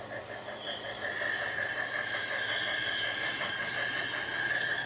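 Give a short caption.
Garden-railway model train rolling past on outdoor track.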